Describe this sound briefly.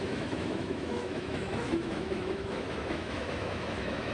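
Freight train cars rolling past, steel wheels clattering steadily over the rails.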